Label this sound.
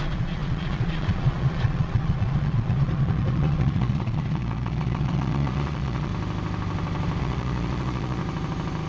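bulldozer engine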